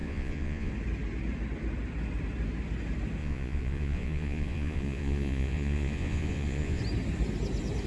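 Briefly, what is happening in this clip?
Hitachi Azuma high-speed train running slowly into the platform, a steady low rumble that grows a little as it draws near.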